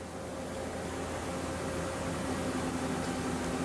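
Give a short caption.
Mazak Integrex CNC multi-tasking lathe running and machining an SW slip: the spinning spindle and chuck give a steady whine of several tones, one of them high-pitched.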